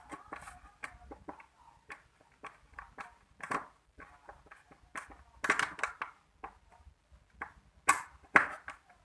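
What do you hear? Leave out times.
A screwdriver working on a motorcycle's plastic front shield and parking-light housing: irregular small clicks, knocks and scrapes of tool and screws against hard plastic.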